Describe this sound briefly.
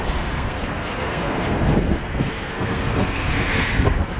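Wind buffeting the microphone of a moving camera, over the steady noise of city street traffic with cars and buses passing.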